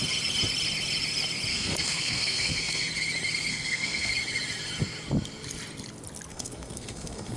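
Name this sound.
fishing reel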